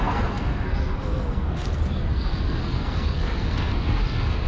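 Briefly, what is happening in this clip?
City street ambience: a steady low rumble of traffic, with a few short high bird chirps.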